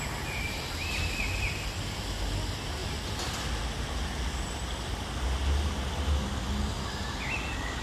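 Outdoor ambience: a steady low rumble, with a few short bird calls about half a second in and again near the end.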